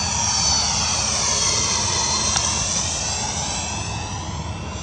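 Electric ducted fan of a Freewing MiG-21 RC jet whining as it flies past, the high whine sweeping down and back up in a swishing pass. It is loudest in the first half and fades toward the end, with a brief click about two and a half seconds in.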